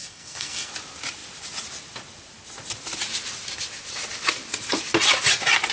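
A small stack of art cards being handled and shuffled: faint rustling, then a quick run of sharp card clicks and snaps in the last second and a half.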